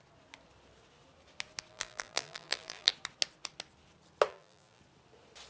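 Hands patting a ball of tortilla masa between the palms: a quick run of about a dozen light slaps, roughly five a second. Then comes a single louder knock with a short ring as the dough goes onto the tortilla press.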